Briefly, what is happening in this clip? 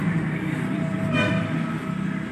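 Steady low rumble of a vehicle engine.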